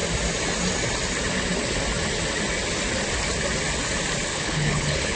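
Flowing water: a steady, even noise with a constant high hiss above it.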